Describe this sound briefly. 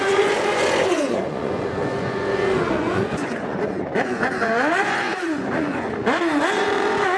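Sport motorcycle engine held at high revs during a rear-tyre burnout.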